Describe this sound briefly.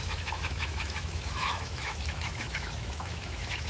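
Whole fish deep-frying in hot oil: a steady, irregular crackle and spatter.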